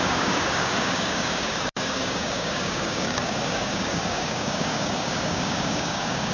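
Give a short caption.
Steady rushing roar of breaking surf and white water, with no distinct individual wave crashes.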